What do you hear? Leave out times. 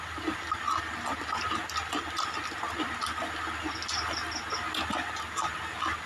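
Close-up eating sounds of people eating rice and fish with their hands.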